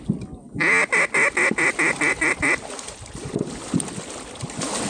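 A duck call blown close by in a quick, loud run of about nine quacks, calling to ducks flying near the blind.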